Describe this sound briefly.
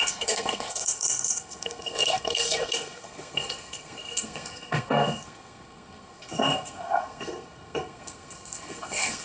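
Clicks and metallic clinks of a hollow metal rod and a plastic marker being handled and tapped with long acrylic nails, with a faint ringing from the metal. Several louder knocks stand out.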